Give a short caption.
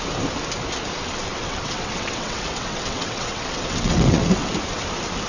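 Heavy rain falling steadily.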